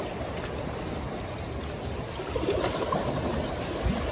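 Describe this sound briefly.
Calm sea water lapping and splashing gently against the boulders of a rock breakwater: a steady wash with small, irregular splashes.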